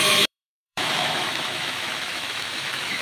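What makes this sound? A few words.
rain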